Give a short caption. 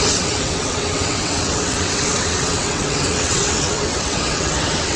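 Compressed-air spray gun hissing steadily as it sprays clear coat onto a motorcycle fuel tank.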